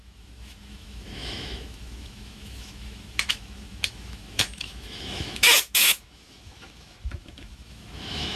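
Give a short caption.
Compressed air hissing in short blasts.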